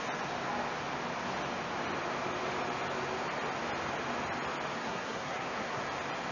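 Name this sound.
subway train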